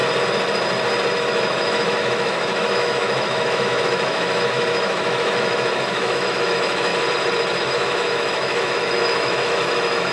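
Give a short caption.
Metal lathe running steadily with a steady gear whine while an indexable-insert tool turns down a 4140 pre-hardened steel rod.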